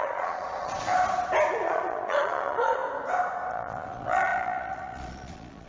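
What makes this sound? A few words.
dog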